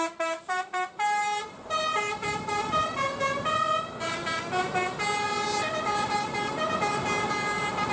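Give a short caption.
A tour bus's basuri horn playing a tune: a string of held and short notes stepping up and down in pitch.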